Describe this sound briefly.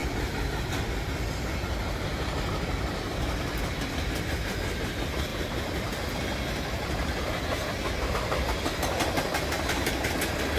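Freight train cars, covered hoppers and tank cars, rolling past steadily: a continuous rumble of steel wheels on the rails with a clickety-clack of wheels over the rail joints.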